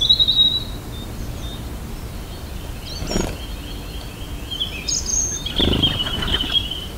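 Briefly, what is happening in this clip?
Songbirds singing in short, high-pitched phrases, several times over.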